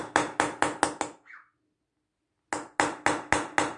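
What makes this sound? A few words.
hammer and chisel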